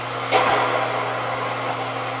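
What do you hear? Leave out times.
Steady mechanical hum and hiss of a large shaking-table test hall during a test of a steel-frame building model.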